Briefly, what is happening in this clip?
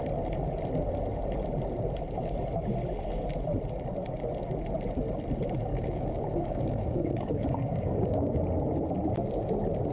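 Muffled underwater noise heard through a camera's waterproof housing: a steady low rushing with little high sound.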